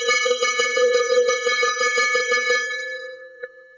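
School bell rung rapidly, about six strokes a second, signalling the end of class. The strokes stop near three seconds and the bell rings on, with one last single stroke shortly before the end.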